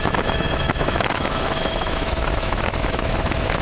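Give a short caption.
Helicopter in flight heard from an open doorway: steady engine and rotor noise with wind rushing over the microphone.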